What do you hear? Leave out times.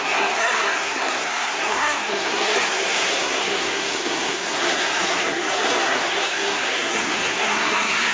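A pack of dirt-track stock cars racing, several V8 engines running at once and revving up and down as they pass through the turns, with no letup.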